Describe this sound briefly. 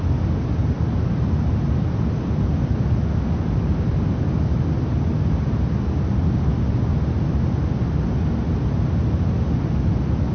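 Steady static noise, deep and even, heaviest in the low end and unchanging throughout.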